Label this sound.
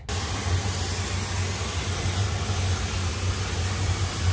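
pressure washer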